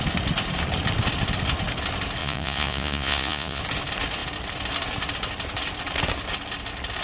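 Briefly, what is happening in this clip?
Wind buffeting a rack-mounted microphone and bicycle tyres rolling on asphalt, a steady rumble with scattered small clicks and rattles.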